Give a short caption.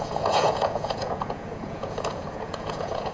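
Paper rustling and soft handling knocks at a lectern microphone, in two short spells, over a steady low background hiss.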